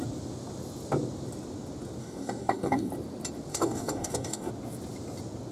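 Cast-iron exhaust manifold clinking and knocking against the engine block and studs as it is fitted by hand onto a Ford 8N's engine: a scatter of sharp metal clicks over a steady background hum.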